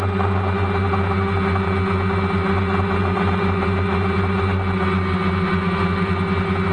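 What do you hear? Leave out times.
DJI Phantom quadcopter's electric motors and propellers running steadily, heard close up from the drone's own camera.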